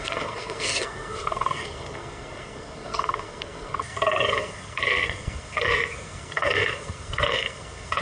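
A rutting fallow buck croaking: six short calls in an even rhythm, a little under a second apart, starting about halfway through. Faint birdsong can be heard before the calls.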